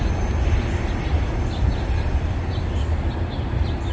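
Low, steady rumble of a departing freight oil train fading into the distance, with faint high chirps from about one and a half seconds in.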